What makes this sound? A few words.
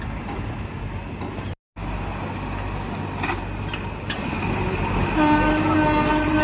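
train horn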